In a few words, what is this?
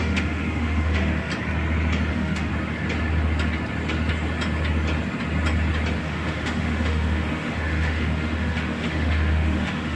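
boat engine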